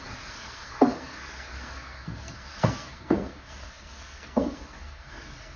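Slow footsteps, dull thumps about a second apart, over a faint low steady hum.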